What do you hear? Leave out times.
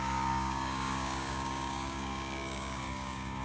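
Portable tyre-inflator air compressor running with a steady hum, pumping air into a punctured car tyre.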